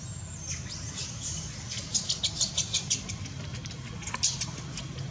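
Newborn baby macaque crying in thin, high-pitched squeaks, with a quick run of short squeals about halfway through: distress calls while its mother grips and handles it.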